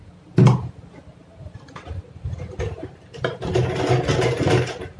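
Black domestic sewing machine stitching fabric: a sharp click about half a second in, a few light ticks, then a run of stitches lasting about a second and a half near the end.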